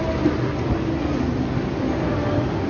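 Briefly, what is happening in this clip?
Escalator running: a steady mechanical rumble, with a faint murmur of voices.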